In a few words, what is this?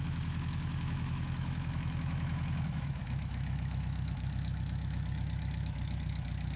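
airplane engine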